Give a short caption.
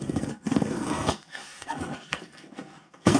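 Small scissors cutting and scraping along the packing tape of a cardboard shipping box, with cardboard rustling and a few sharp knocks against the box.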